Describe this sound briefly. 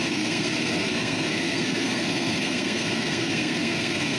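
Steady rush of river whitewater tumbling through rapids below a waterfall, an even unbroken roar.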